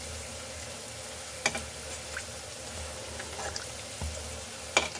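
Besan-battered potato bondas sizzling as they deep-fry in hot oil in a metal kadhai, a steady hiss, while a metal spoon stirs and turns them, knocking against the pan twice.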